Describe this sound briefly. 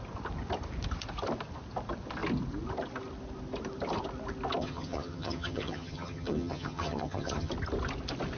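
Small waves lapping against the hull of a small aluminum fishing boat, with light wind and scattered small clicks and knocks.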